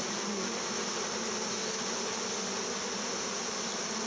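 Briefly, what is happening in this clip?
Many honeybees buzzing at a hive entrance: a steady, dense hum that slowly grows fainter.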